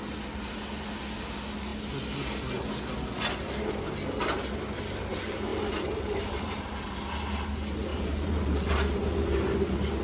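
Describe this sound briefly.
Pressure-washer jet spraying the underside of a car up on a lift, over a steady low hum.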